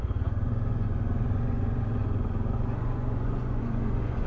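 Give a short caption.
Bajaj Dominar 400's single-cylinder engine running steadily as the motorcycle rides along.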